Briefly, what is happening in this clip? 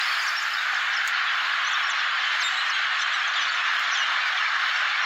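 Steady hiss of road traffic, with faint, short bird chirps scattered throughout.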